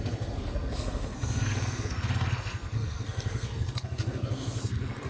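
Motorcycle engine idling with a steady low putter, getting louder for a moment about a second in.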